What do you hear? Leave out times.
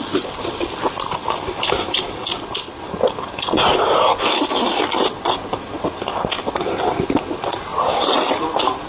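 Close-miked chewing and biting as meat is pulled off a bone with the teeth, with many sharp mouth clicks and smacks.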